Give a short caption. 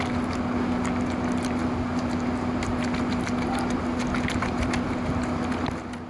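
Floating glacier ice crackling and popping: many small irregular clicks over a steady low hum.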